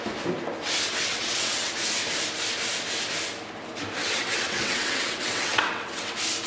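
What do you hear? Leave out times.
Hand sanding a wooden desk top with a sheet of sandpaper: a rasping hiss of quick back-and-forth strokes, in several runs broken by short pauses.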